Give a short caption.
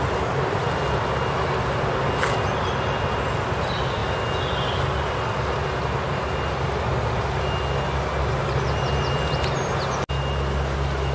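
City street ambience: steady hum of road traffic and vehicle engines.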